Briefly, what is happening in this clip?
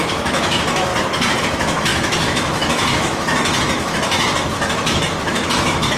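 Large antique farm tractor engine running steadily at a loud, even idle.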